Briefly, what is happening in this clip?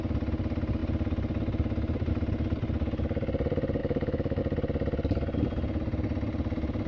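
Four-stroke single-cylinder dirt bike engines: one idles steadily close by while a Yamaha TT-R230 is revved in short throttle bursts as it climbs a rutted ledge.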